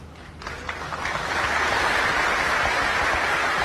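Audience applauding, swelling up from about half a second in and then holding steady.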